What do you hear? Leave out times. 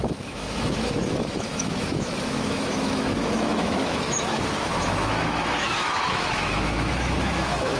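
Ride noise inside an open pedicab moving along a city street: wind buffets the microphone in irregular gusts over tyre and road noise, with traffic around.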